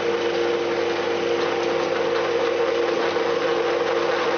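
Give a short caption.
A 210-type flat-die feed pellet mill, driven by a three-phase 7.5 kW electric motor, running steadily under load as it presses dry chopped straw. It gives a loud, even hum with two steady tones over a grinding noise.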